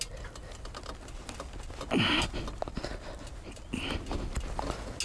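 A person breathing hard, with a short strained grunt about two seconds in, among light clicks and scuffs: a rider's exertion just after falling on a steep dirt trail.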